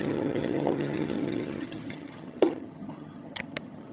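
A power wrench running in a rough, steady rattle for about two seconds as the wheel's lug nuts are spun off, then a sharp metallic clink and a few lighter clinks.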